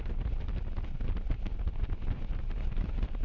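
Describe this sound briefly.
Wind buffeting the microphone of a camera on a moving motorcycle, with the motorcycle's engine and road noise underneath as a steady low rumble.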